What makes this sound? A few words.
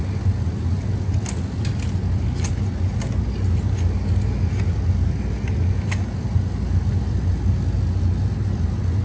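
hex bolt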